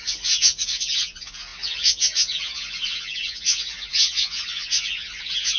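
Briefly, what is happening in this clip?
Budgerigar warbling: a continuous, rapid chatter of high chirps and clicks.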